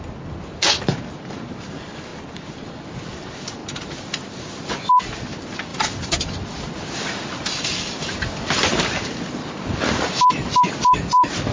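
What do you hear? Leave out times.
A bow shot at a turkey.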